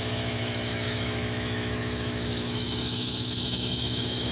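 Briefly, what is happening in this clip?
Engine-driven orchard spray pump running steadily under load, an even mechanical drone with a constant pitch.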